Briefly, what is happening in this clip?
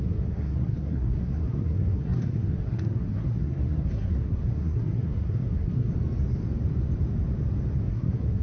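Steady low rumble of cabin noise inside an Airbus A330-300 airliner descending on approach to land: engine and airflow noise heard from a window seat.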